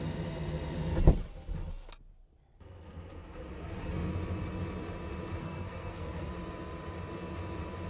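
Cordless drill running a hole saw through cedar boards, the motor and cutting teeth running steadily. A sharp knock comes just under a second in, then a short break, and the drilling resumes with a thin steady whine.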